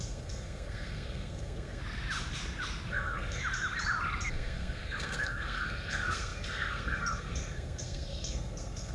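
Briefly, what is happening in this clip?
Birds calling in woodland.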